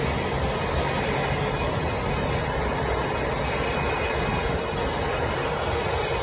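Steady, unbroken rumble of aircraft and tow-tractor engines on an airport apron during an Airbus A220-300 pushback.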